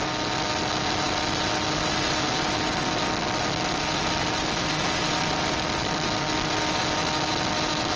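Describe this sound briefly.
Electric motor and propeller of an FPV model plane running steadily under power, a hum with overtones over a rush of wind noise.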